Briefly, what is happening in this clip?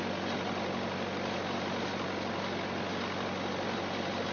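Engine-driven generator running steadily at constant speed, a low, even hum with no change in load.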